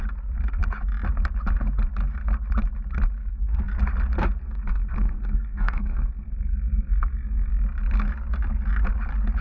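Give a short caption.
Mountain bike riding fast over a rough rock and dirt trail: constant rattling and sharp knocks from the bike over bumps, over a heavy rumble of wind buffeting the microphone.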